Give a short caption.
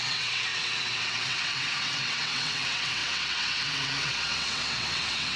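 Electric angle grinder fitted with a rubber-backed sanding disc running steadily, sanding the flat face of a wooden door frame: a continuous motor whine over the scrape of the abrasive on the wood.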